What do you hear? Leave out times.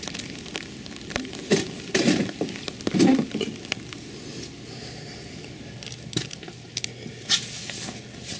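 Light rain pattering.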